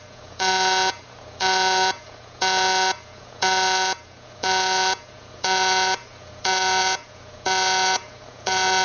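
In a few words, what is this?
TIG welder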